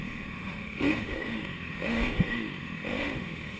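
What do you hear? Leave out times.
Kawasaki KX250F motocross bike's four-stroke single-cylinder engine, heard close up while riding, revving up and down again and again, its pitch climbing and dropping through throttle and gear changes. Scattered clattering knocks come from the bike going over the rough, rutted dirt.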